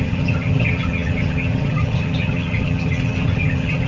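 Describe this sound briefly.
A steady low hum made of several tones, with faint irregular high-pitched ticks and chirps over it.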